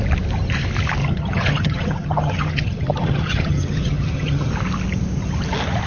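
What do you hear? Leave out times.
Spinning reel being cranked steadily on a jig retrieve, under a steady low rumble of wind on the microphone.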